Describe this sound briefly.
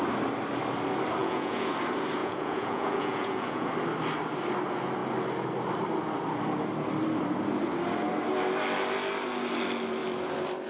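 A pack of race trucks' engines running at speed around a short oval, the engine notes rising and falling as the trucks pass by and go into and out of the turns.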